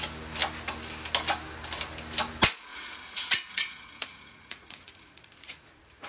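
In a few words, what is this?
shop press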